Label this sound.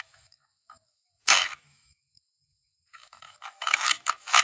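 airsoft rifle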